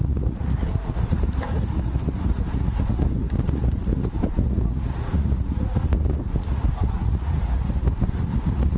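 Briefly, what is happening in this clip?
Wind buffeting the microphone of a camera riding along with a pack of road cyclists.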